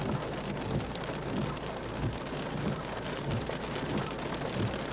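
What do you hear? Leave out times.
Heavy rain beating on a car's windscreen and body, heard from inside the car: a dense hiss studded with many separate drop impacts.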